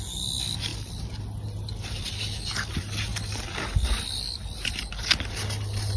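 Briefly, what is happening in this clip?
Outdoor garden ambience with insects calling steadily in a high, broken-up band.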